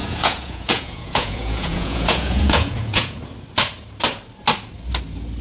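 Wet clothes slapped hard against a stone washing slab in hand laundry, a sharp smack about twice a second, eleven or so strikes.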